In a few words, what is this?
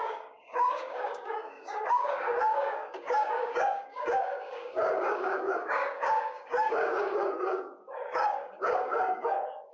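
dogs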